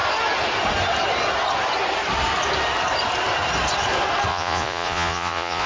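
A basketball being dribbled on a hardwood court, a soft thud about every half second, under the steady din of an arena crowd.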